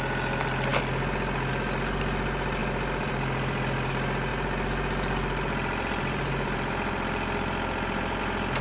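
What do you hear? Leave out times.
Tractor engine running steadily.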